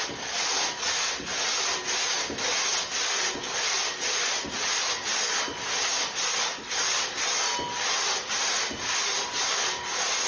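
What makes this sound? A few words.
crosscut saw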